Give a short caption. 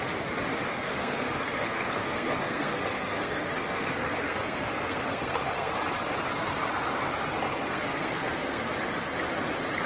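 Steady, even rush of flowing stream water.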